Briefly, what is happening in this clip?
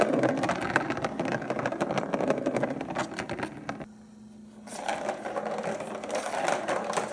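Plastic ball rolling and rattling around the circular track of a Turbo Scratcher cat toy as a cat bats it, a continuous rumble with frequent knocks.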